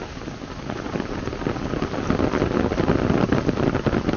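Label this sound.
rain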